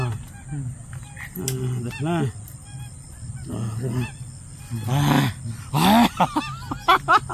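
Repeated honking bird calls, coming thick and fast in the last couple of seconds.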